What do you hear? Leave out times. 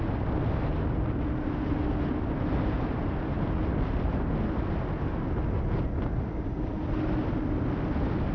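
Loud, steady wind rush on the camera microphone from riding at around 40 km/h. Under it is a faint hum from a knobby fat tyre rolling on asphalt, wavering in pitch.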